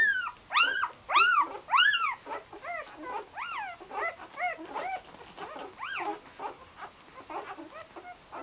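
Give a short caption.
Newborn golden retriever puppies squealing and whimpering.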